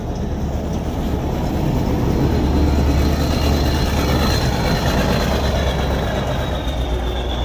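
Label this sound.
tractor engine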